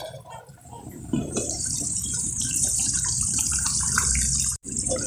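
Fish curry bubbling in a pan on medium heat: a steady fizzing hiss with small pops that starts suddenly about a second in, with a momentary dropout near the end.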